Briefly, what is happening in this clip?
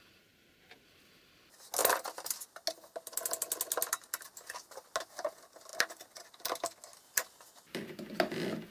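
Clattering clicks and knocks of a plastic dust-extraction hose being handled and pushed into the fence port of a homemade router table.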